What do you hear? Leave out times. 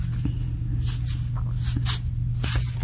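Cardboard trading cards sliding and flicking against each other as a stack is thumbed through by hand: a string of soft, papery brushes over a low steady hum.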